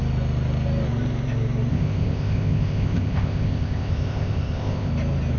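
A vehicle's engine running at a steady speed during a ride, with a faint high whine that wavers slightly in pitch above it.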